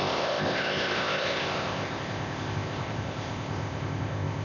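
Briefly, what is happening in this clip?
Coffee-shop background noise: a steady low hum under a general room hiss.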